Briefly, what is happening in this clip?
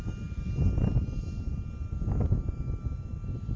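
Electric twin-motor RC plane flying past.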